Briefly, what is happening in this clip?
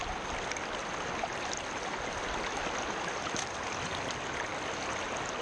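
Shallow creek water running and rippling over stones close to the microphone, a steady rushing that continues throughout.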